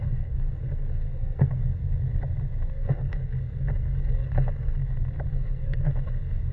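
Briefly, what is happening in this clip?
Car engine and tyre noise heard inside the cabin while driving on a snowy road.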